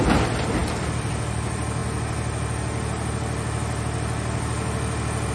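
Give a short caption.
The engine and hydraulic drive of a towable car-shell baler running steadily.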